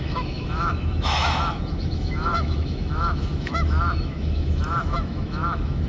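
Geese honking over and over, short arched honks a couple of times a second, with a brief rush of noise about a second in.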